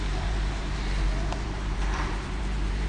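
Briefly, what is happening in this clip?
Steady low rumble with a constant hum.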